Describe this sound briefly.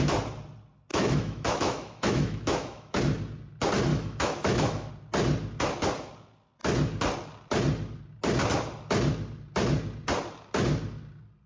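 Rapid, irregular gunfire.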